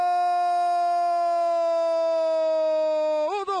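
Football commentator's long held cry of "gol", one loud sustained note slowly sinking in pitch, announcing a goal. It wavers and breaks off about three and a half seconds in.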